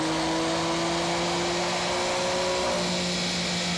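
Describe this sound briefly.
A BMW engine held flat out on a chassis dynamometer.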